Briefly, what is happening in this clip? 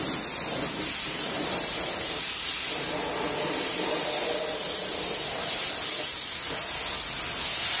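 High-pressure washer jet spraying water onto a truck cab's panels, rinsing off the foam: a steady hiss of spray.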